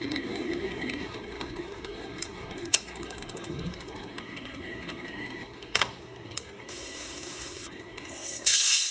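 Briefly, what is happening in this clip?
ARC 800G coffee roaster running, its motors humming steadily with mechanical rattling and clicking.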